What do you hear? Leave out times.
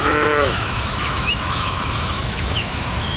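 Young great blue herons on the nest calling.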